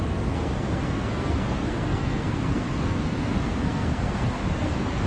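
Waterfall water rushing down over rock slabs: a steady, unbroken rushing noise.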